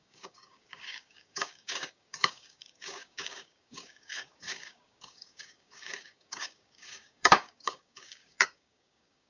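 Metal scraping and crunching in a ceramic bowl of crushed crackers and canned sardines, in short irregular strokes about two a second. Two sharp metallic clinks against the bowl come near the end.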